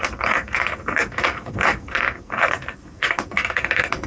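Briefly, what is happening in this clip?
Fast typing on a NuPhy Gem80 mechanical keyboard fitted with stock Gateron x NuPhy Raspberry switches, an FR4 plate and 30-hardness silicone bean mounts: a dense run of keystrokes with a few brief pauses.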